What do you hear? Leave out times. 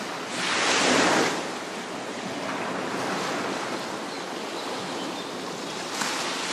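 Waves washing onto a coral reef shore: a steady wash of surf.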